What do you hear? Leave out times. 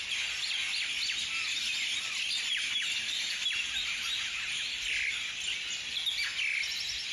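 Many small birds chirping and twittering at once, a steady chorus of short high calls with louder notes standing out now and then.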